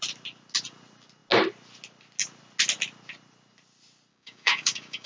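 A spoon clicking and scraping in a plastic measuring jug of warm water as brewer's yeast is stirred in, with one sharper knock about one and a half seconds in and a quick run of light clicks near the end.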